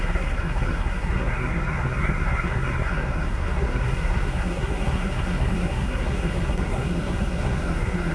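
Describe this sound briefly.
Lotus Esprit's 3.5-litre twin-turbo V8 idling steadily and missing: two cylinders have no spark, so it runs on six.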